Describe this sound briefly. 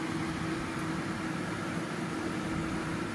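Steady whirring hum of a kitchen fan, with one constant low tone running under an even rush of air.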